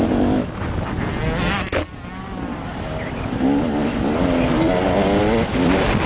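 KTM EXC 300 two-stroke enduro motorcycle engine revving up and down under riding. The revs climb just before two seconds in and cut off with a sharp click, then rise and fall again through the rest.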